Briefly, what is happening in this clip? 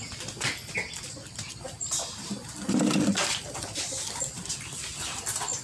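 Puppies nursing from their mother dog: faint scattered clicks and snuffles.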